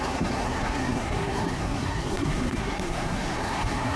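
Bharat Gaurav tourist train running along the track at speed, heard from beside the coach: a steady rumble with scattered sharp clicks from the wheels on the rails.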